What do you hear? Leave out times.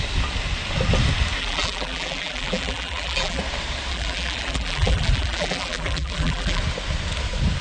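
Blue crabs sizzling in curry sauce in a pot over a charcoal fire, stirred with a metal fork that clicks and scrapes against the pot now and then.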